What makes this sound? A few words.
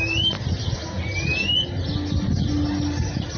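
bullfinch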